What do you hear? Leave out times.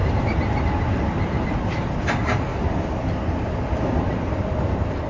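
Yellow electric commuter train running on the rails, heard from inside the front car: a steady rumble with a faint whine and a few sharp clicks.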